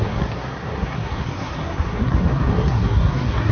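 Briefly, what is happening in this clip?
Road vehicles running on a street: a low, steady engine rumble.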